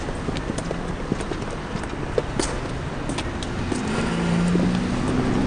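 City street sounds: a steady traffic hum with scattered sharp clicks of boot heels on a concrete sidewalk as people walk. A low steady hum swells about four seconds in.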